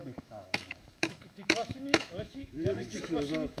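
Four sharp clicks or knocks about half a second apart, over quiet voices in the background.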